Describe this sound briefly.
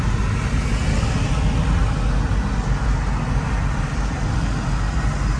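Road noise inside a moving car's cabin: a steady low rumble from engine and tyres, with an even hiss of air and tyres over it.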